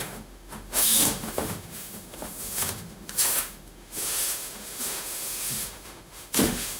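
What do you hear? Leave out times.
A large cardboard box being opened and unpacked: flaps bent back and plastic packing rustled and lifted out, in irregular scraping bursts.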